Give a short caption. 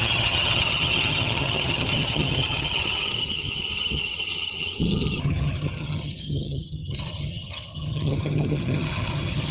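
Belarus 510 tractor's diesel engine running steadily while it hauls a loaded soil trolley.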